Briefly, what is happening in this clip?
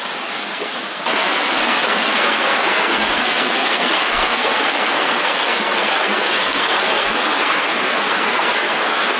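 Small rocky creek rushing and splashing over stones in shallow riffles, a steady hiss of running water.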